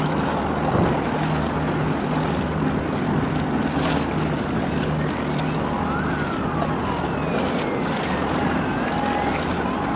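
Harbour ambience: a steady, pulsing low engine hum from boats working in the harbour over wind and water noise. There is one sharp knock about half a second in, and thin whistles rise and fall in the second half.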